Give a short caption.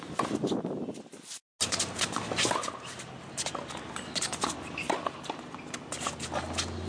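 Tennis balls struck by rackets and bouncing on a hard court during a rally drill, a string of sharp pops and knocks mixed with footsteps and shoe scuffs.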